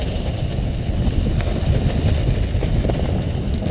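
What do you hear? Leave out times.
Mountain bike riding downhill over a leaf-covered dirt trail: tyres rolling over dry leaves and the bike rattling with scattered clicks over bumps, under a low, uneven rumble of wind on a helmet-mounted camera microphone.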